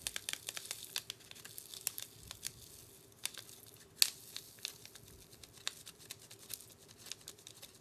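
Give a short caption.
Foil candy-powder packets crinkling and being torn, among many small clicks of hard plastic toy parts being handled.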